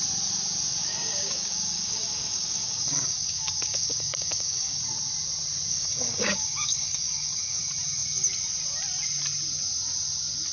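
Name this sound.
animal call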